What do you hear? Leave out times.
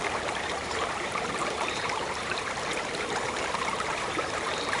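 Shallow river water running over stones: a steady, even rushing babble.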